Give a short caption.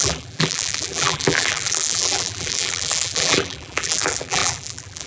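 Red snow slime full of hard plastic snow being squeezed, stretched and pressed by hand, giving irregular sizzly crackles and pops, with a few louder pops scattered through.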